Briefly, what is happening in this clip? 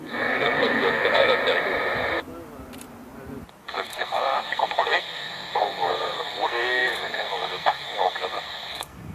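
Air traffic control radio transmissions heard over a scanner: thin, tinny radio voices in separate calls with short gaps between them. They begin after a brief silence.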